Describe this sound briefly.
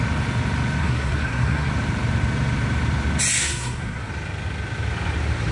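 Diesel railcar engine idling steadily at the platform.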